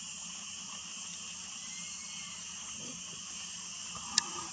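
Steady chorus of insects, a high continuous buzz over a lower hum. A single sharp click comes about four and a half seconds in.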